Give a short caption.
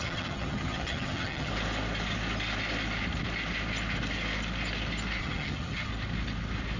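Claas tractor's diesel engine running steadily while it tows a twin-rotor hay rake, with the rake's spinning tines giving a constant light clatter.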